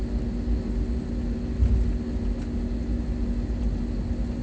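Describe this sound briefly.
Cabin noise of a jet airliner taxiing, heard from a window seat over the wing: a steady engine hum with a held low tone and a low rumble that swells briefly now and then.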